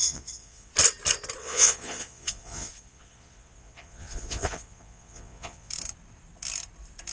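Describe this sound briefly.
Hand ratchet wrench being worked on a bolt.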